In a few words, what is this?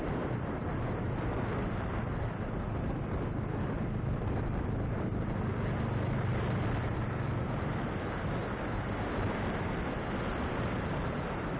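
engine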